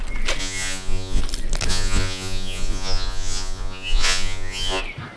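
A knife cutting through green onion stems and roots: a few crisp snicks, the sharpest about one and a half seconds in, with birds chirping now and then.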